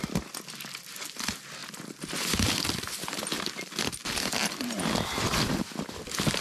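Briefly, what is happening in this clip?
Large tent fabric rustling and swishing as it is pulled over and fastened to a metal pole frame, with boots crunching in snow and sharp clicks here and there.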